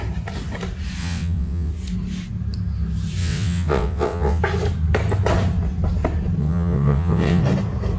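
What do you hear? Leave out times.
Kittens pawing and scratching at a cardboard box.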